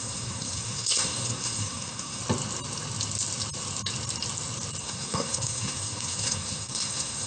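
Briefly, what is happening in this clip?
Bacon sizzling in a frying pan: a steady faint crackle of small pops, with a few sharper clicks.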